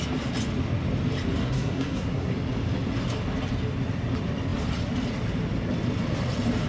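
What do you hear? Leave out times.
A train running past on the track, its wheels clicking irregularly over the rails under a steady rumble.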